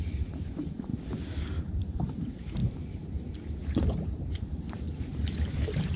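Water against a small boat's hull with a low wind rumble and light scattered ticks, then a splash near the end as a hooked perch thrashes at the surface.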